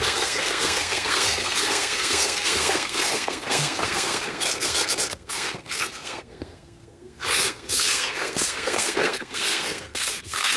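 Hands rubbing and stirring damp, crumbly groundbait made from crushed expander pellets in a plastic bowl to work the water through it. It makes a continuous gritty rubbing and scraping of many short strokes, with a brief lull about six and a half seconds in.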